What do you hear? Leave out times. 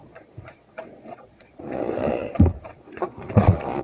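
Handling noise close to the camera: irregular clicks and taps with several heavy thumps.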